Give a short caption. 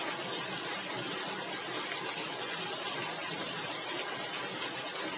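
Steady rain falling on clay roof tiles: a dense, even hiss of drops that holds at one level throughout.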